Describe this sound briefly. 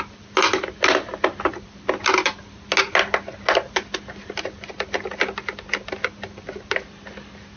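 Hand screwdriver turning the screws of a hoverboard's casing: irregular small clicks and rattles, now and then in quick runs.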